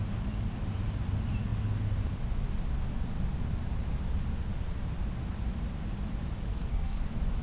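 A cricket chirping in short, high, evenly spaced chirps, about two to three a second, starting a little over one and a half seconds in. Under it runs a steady hiss and low hum.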